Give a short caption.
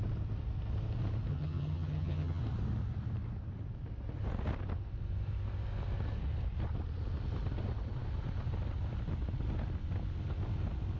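Wind buffeting the microphone on a moving Yamaha Crypton T110 motorcycle, over the steady running of its small single-cylinder four-stroke engine.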